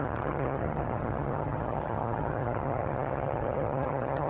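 Suzuki GSX-S150 motorcycle under way, its single-cylinder engine running beneath a heavy rush of wind on the camera microphone, growing gradually louder.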